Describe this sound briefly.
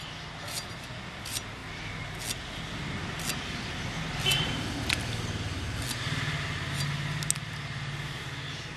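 Sweet potato skin being scraped and sliced off against an aruvamanai, a fixed curved iron blade, giving scattered sharp clicks and scrapes. Under it runs a steady low motor hum.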